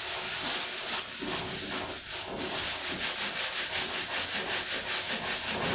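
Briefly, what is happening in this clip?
Sand being sifted through a wooden-framed screen sieve that hangs from ropes and is shaken back and forth: a continuous rasping hiss of sand scraping and falling through the mesh, broken by a few brief pauses.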